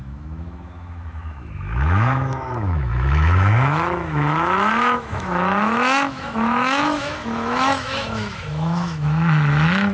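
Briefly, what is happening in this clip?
Nissan GT-R R35's twin-turbo V6 through an Armytrix aftermarket exhaust, revved up and down over and over while drifting in snow.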